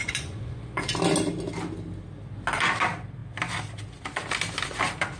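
Hands handling thin metal: a tin toy boat set down and a disposable aluminium foil tray pressed and crinkled, giving irregular clattering knocks and crinkling.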